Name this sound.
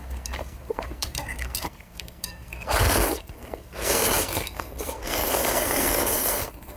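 noodle slurping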